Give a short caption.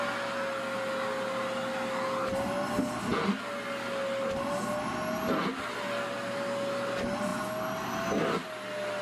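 Sharp EC-KP7F-A canister vacuum cleaner running steadily, its motor whine rising and falling in pitch several times as the skirt fabric is sucked into the nozzle, blocking the airflow, and is pulled free. A few brief knocks of the nozzle and tube come through the motor noise.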